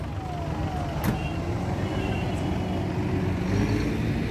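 Heavy fire engine's diesel engine running as the truck drives slowly past, with a few short high beeps in the middle.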